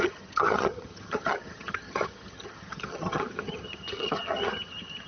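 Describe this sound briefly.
Coconut-shell ladle stirring a thin curry in a cooking pot, with a series of irregular knocks and scrapes against the pot.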